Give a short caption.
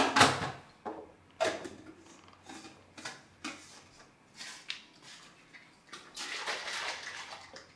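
Kitchen clatter from someone working at a counter: a series of knocks and clinks of things being picked up and set down.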